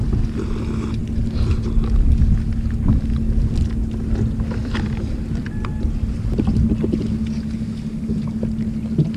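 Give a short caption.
A fishing boat's engine running with a steady hum, wind buffeting the microphone, and scattered light clicks and rustles of plastic food containers and wrap being handled.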